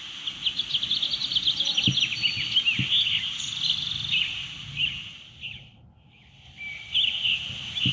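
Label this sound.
nature ambience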